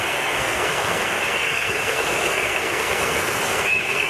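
Rushing, splashing water as a family raft slides down a water slide flume: a loud, steady wash of water noise, with a brief thin high tone near the end.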